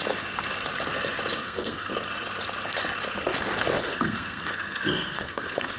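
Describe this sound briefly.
Puppies' claws clicking and pattering on a hardwood floor as they scamper about.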